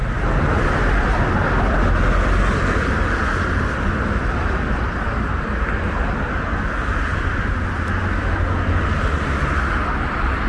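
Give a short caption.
Wind buffeting the microphone with an uneven low rumble over a steady outdoor hiss.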